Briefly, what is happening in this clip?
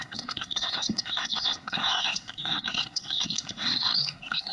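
Cockatiel chicks in the nest box giving raspy, repeated begging calls, with squeaky notes laid over them.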